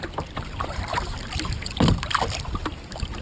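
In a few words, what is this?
water lapping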